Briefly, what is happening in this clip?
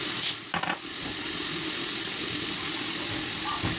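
Vegetables sizzling steadily in a frying pan, with a few sharp clicks of the utensils.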